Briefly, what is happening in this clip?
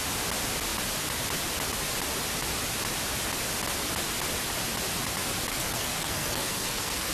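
Loud, steady static hiss, with most of its energy in the highest pitches.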